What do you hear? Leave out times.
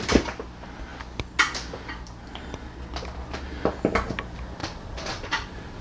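Scattered clicks and knocks of a power-cord plug being handled and pushed into an electrical inlet, over a low steady hum.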